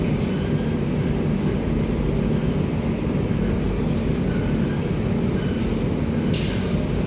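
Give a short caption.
Steady low rumble and hum of industrial plant machinery.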